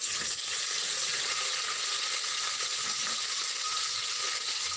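Whole spices, dried red chillies and green chillies sizzling steadily in hot oil in a clay pot (manchatti) for a tempering, with a single spoon knock against the pot at the start.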